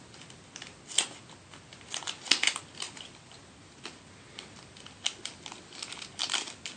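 Crinkly plastic packaging of a small Shopkins toy being handled and pulled open by a child's hands, in irregular sharp crinkles that are loudest about two and a half seconds in and again near the end.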